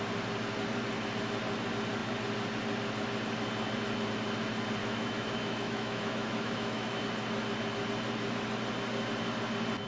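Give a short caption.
Room heater running: a steady hum with an airy rush.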